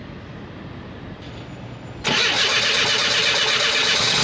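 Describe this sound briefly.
Air-cooled flat-four engine of a 1978 VW Westfalia bus starting.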